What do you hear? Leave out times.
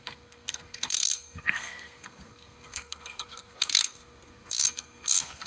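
Hand ratchet with a small socket clicking as it tightens a grease nipple into the cap of a rebuildable uniball joint. The clicks are sharp and come in short runs.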